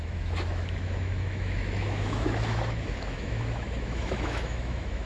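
Gentle lapping of shallow sea water at the shoreline, with a steady low wind rumble on the microphone.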